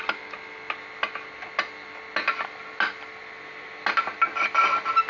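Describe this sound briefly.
Light metallic clicks and taps as the lit methylated-spirit burner tray and the metal rear scuttle are fitted under the boiler of a Mamod model steam traction engine.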